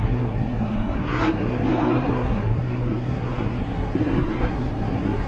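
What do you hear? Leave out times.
Several street stock speedway cars' engines running on track, their notes rising several times as the cars accelerate.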